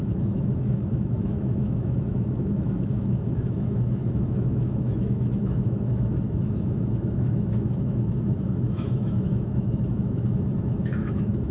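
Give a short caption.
Steady low drone of an airliner cabin in flight: jet engine and airflow noise heard from a window seat as the plane descends towards landing.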